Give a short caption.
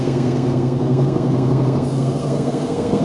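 Warping machine running, winding warp yarn onto its beam with a steady mechanical hum.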